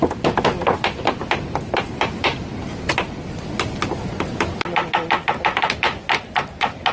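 Knives mincing raw tuna flesh on plastic cutting boards: a fast, steady run of sharp knife taps, several a second, getting denser in the second half as both knives chop at once.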